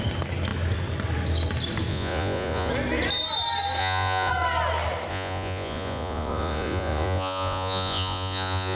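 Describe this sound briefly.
Live game sound of indoor basketball in a large, echoing gym: a ball bouncing on the court amid players' indistinct shouts and the short sharp sounds of play.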